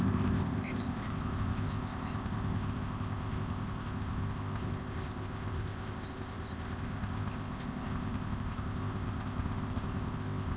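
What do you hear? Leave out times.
Small farm tractor's engine running steadily under load while pulling a ridging plough through soil, heard from the driver's seat close to its upright exhaust.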